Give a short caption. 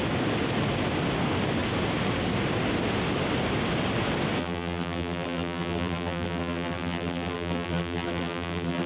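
Waterfall spilling over rock into a pool: a steady, even rush of falling water.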